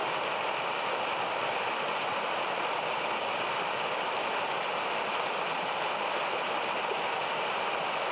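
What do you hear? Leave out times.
Metolius River water rushing steadily over rocks in a short whitewater rapid, an even, unbroken rush of moving water.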